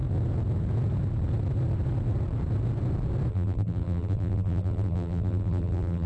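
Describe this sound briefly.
Steady low rumble of wind and rain on an outdoor webcam microphone.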